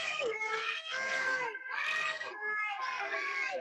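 Several children's voices calling out over one another, loud and high-pitched, answering a counting question. The voices run on almost without a break and stop just before the end.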